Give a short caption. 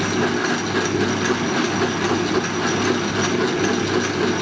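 Atlas 10-inch Model TV36 metal lathe running under power: motor, belts and gearing making a steady mechanical running sound with a faint regular pulse and a thin high whine.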